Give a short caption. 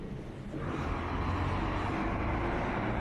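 Road traffic passing close by.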